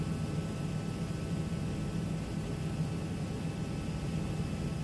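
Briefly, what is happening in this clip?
Helicopter in flight heard from inside the cabin.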